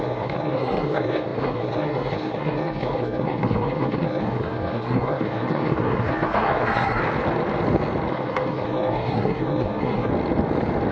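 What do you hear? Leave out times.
Steady wind and road noise on a bicycle-mounted camera's microphone while riding, with three oncoming cars swishing past.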